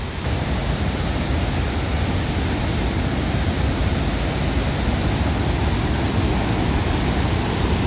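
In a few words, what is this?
wind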